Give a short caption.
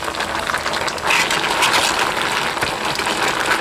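A wooden spoon stirring thick curry in a clay pot, scraping and clinking against the pot, over a crackling fire in a sawdust stove.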